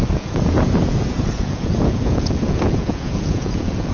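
Wind buffeting the microphone, a loud low rumble, with a couple of faint clicks about a second in and near three seconds.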